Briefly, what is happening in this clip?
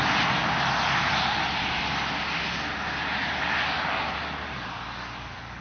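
Car going by on a country road.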